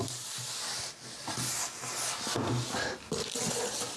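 Hands rummaging in a cardboard shipping box, rustling and scraping its packaging, with several sharp knocks and clicks along the way.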